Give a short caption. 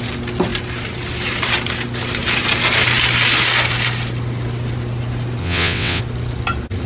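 Rustling and crinkling of a large sheet of nonwoven fusible interfacing as it is lifted, shaken out and spread over fabric pieces.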